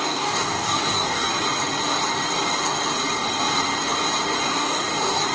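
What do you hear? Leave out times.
Lithographic limestone being ground wet with grit.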